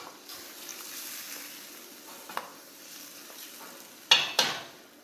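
A spatula stirring cuttlefish and tomato sauce in a stainless steel pan over a faint sizzle, then two sharp knocks with a short ring against the pan near the end.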